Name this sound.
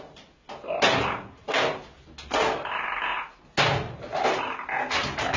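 banging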